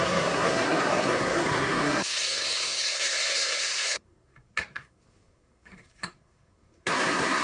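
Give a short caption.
Electric power tool running on metal workpieces in several separate stretches, broken by two short near-silent gaps with a few light clicks.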